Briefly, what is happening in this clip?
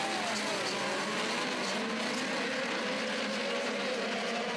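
A pack of midget race cars racing on a dirt oval, several engines running at once and rising and falling in pitch as they go through the corners.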